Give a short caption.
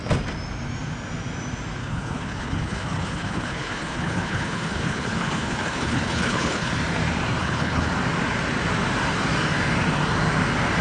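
Bell 429 helicopter's Pratt & Whitney PW207D turboshaft starting: a high whine that climbs steadily in pitch as the engine spools up, growing steadily louder as the rotor begins to turn.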